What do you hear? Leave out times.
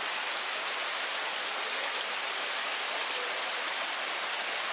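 Rocky stream running fast over boulders and small cascades: a steady rush of water.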